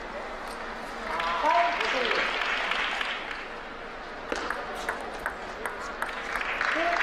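Table tennis ball clicking off paddle and table in the last shots of a rally. Then applause with a few spectator shouts for the point, then a few more single ball clicks, and a second round of clapping and voices near the end.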